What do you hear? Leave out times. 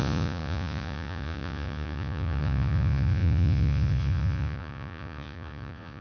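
Vehicle engines in street traffic at a red light, idling and revving.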